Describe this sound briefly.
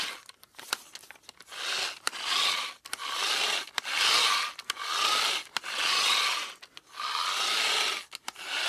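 Manual hand drill boring, a rasping grind in repeated strokes.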